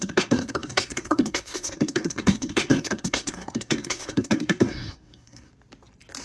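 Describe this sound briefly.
A woman beatboxing with quick mouth clicks, pops and hisses, in two runs.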